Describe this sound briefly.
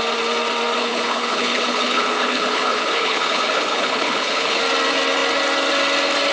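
Brushless outrunner motor driving a GT2 belt, worm gear and spiral bevel gears, whining and rattling as it ramps up in speed, its pitch rising steadily and growing louder, with a steady high-pitched whine above it.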